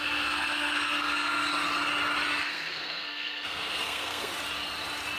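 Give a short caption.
Small electric motor of a radio-controlled model boat humming steadily with a thin whine, over water lapping and gurgling.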